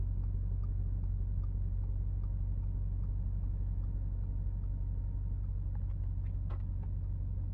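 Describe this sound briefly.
Audi RS5's 4.2-litre V8 idling with a steady low rumble.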